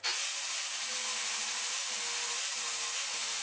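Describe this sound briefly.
Angle grinder grinding a weld bead flush on a steel plate, a steady grinding whine.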